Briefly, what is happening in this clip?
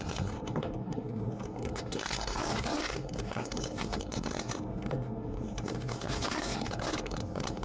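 Foil trading-card pack wrappers being torn open and crumpled.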